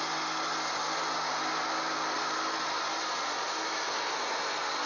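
International super stock pulling tractor's methanol-fuelled, turbocharged engine running loud and steady at full power as it pulls the weight-transfer sled, wheels spinning.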